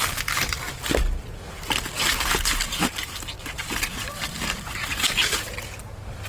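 Split firewood being stacked into a metal log rack: crunchy rustling with a few sharp knocks as logs are set down, the loudest near the end.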